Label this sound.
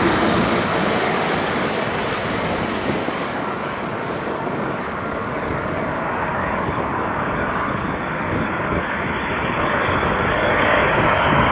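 jet airliner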